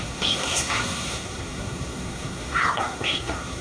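A young child whispering a few words in two short phrases.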